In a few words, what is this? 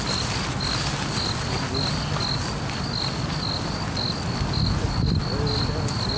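cricket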